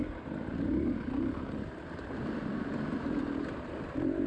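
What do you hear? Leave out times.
Dirt bike engine ridden on a forest trail.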